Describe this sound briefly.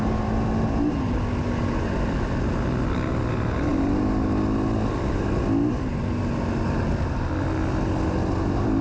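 Dirt bike engine running while riding, its pitch rising and falling with the throttle several times, over a heavy rumble of wind on the microphone.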